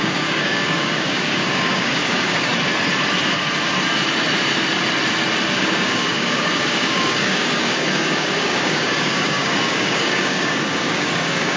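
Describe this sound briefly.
Claas Arion 640 tractor running at steady revs while it drives a Keenan mixer wagon that is unloading silage from its side chute.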